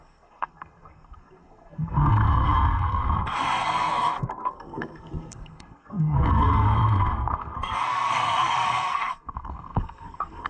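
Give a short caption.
Diver breathing through a scuba regulator underwater.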